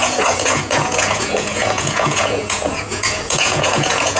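A utensil stirring fluffy slime in a bowl, with irregular clicks and scrapes against the bowl's sides.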